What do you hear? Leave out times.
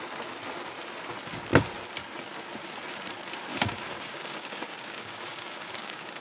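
Rain falling steadily, with about half a dozen sharp single drops or taps standing out above the patter.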